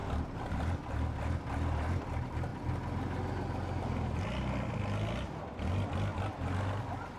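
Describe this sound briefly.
Diesel engines of heavy off-road trial trucks revving and labouring, the engine note rising and falling in surges.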